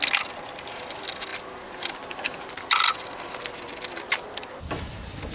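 Metal bar clamps being set and tightened over a veneer glue-up: a few short clicks and knocks, with a louder clatter about two and a half seconds in.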